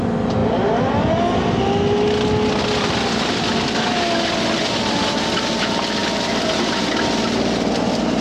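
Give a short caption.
Kubota U35-4 mini excavator's diesel engine running steadily while the Express Steel hydraulic brush cutter spins through tall grass and cattails. A hydraulic whine dips and rises in pitch again and again as the cutter works.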